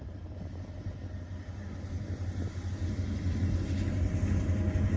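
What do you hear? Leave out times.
Pacific National BL-class and 81-class diesel locomotives hauling a loaded grain train, approaching with an engine rumble that grows steadily louder.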